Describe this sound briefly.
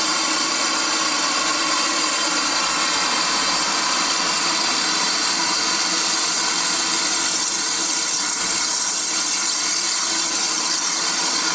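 Steam hissing steadily from the front end of a GWR pannier tank steam locomotive standing at the platform, with faint steady tones under the hiss.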